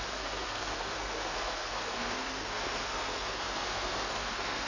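Steady rush of fast-flowing water, like a stream or small waterfall, with an even noise and no breaks.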